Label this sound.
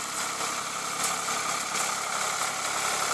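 tractor engine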